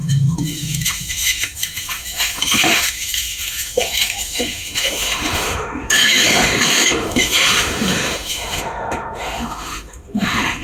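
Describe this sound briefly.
Hand tools scraping and smoothing wet cement in a wooden mould.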